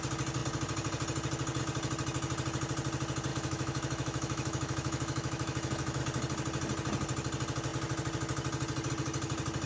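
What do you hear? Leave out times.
An engine running steadily at one constant speed, with a fast, even beat throughout.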